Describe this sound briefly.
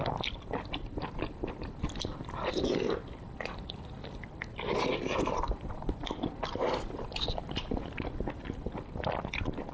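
Close-miked wet eating sounds: biting, sucking and chewing on a piece of food thick with spicy sauce. Dense lip smacks and clicks run throughout, with several louder, longer wet sucking noises spaced through it.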